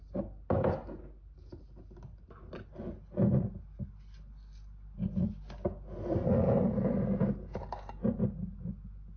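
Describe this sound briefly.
Clear plastic cellophane treat bag crinkling and rustling as it is handled and filled.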